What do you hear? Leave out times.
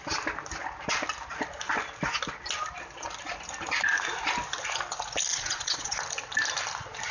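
Egg frying in hot oil in a stainless steel pan, sizzling and popping, with a few clinks and scrapes of a metal spatula against the pan.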